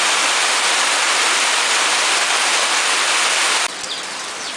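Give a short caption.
Heavy rain pouring down in a steady hiss.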